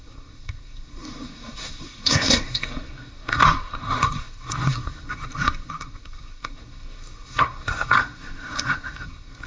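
Handling noise from an open plastic power-supply case with its transformer and circuit board inside, picked up, turned over and set down on a wooden desk: rubbing and scraping with several sharp knocks, the loudest about three and a half seconds in and two more near the end.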